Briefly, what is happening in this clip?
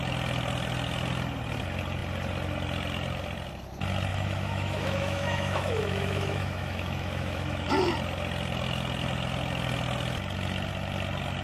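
The small motor of a homemade mini tractor running steadily, its hum changing slightly at a few points.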